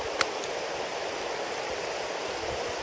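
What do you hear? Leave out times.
A rocky mountain river rushing steadily over stones.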